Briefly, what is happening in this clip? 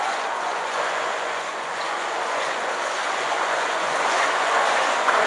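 Steady ambience of an indoor swimming pool hall, with water splashing and lapping as kayak paddles dip and boats move through the pool.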